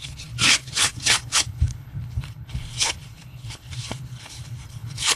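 Paper being handled and rubbed against paper and the tabletop: a quick run of four short scraping strokes about half a second in, then two more single strokes later.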